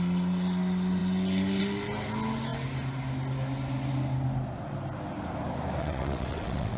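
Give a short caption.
Modified cars driving slowly past one after another, engines running deep and loud.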